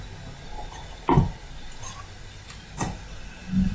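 Two faint clicks about a second and a half apart, from a computer's mouse and keyboard being worked, with a few softer ticks between them.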